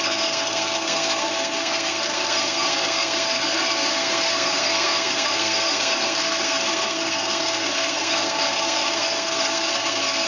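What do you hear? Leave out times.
Home-movie film projector running steadily, a mechanical whirr with a constant hum.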